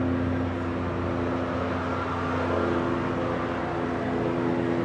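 A steady mechanical hum with several held tones over a rushing noise; the tones shift slightly in pitch about two and a half seconds in.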